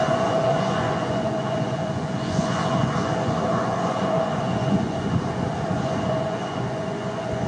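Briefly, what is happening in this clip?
Boeing 787-8 airliner's turbofan engines at climb power just after takeoff: a steady jet roar with a held whine. Gusts of wind rumble on the microphone.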